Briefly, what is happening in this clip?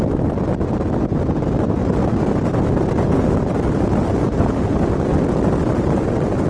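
Steady engine and tyre noise inside a 4x4 jeep driving across a salt flat, with wind noise on the microphone.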